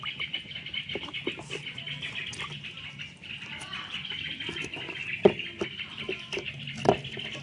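Otter chirping rapidly and without a break in a high pitch while it eats, with small chewing clicks. Two louder sharp cracks about a second and a half apart come in the second half.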